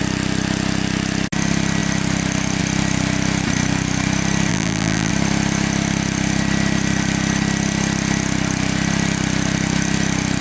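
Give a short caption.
Engine of a large water pump running steadily as it pumps water out of a lake.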